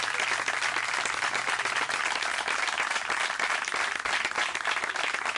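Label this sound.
applause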